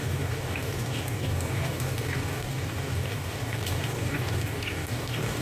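Golden-fried tofu cubes frying in shallow oil in a nonstick pan, the oil crackling with scattered sharp pops as the pieces are turned with wooden utensils, over a steady low hum.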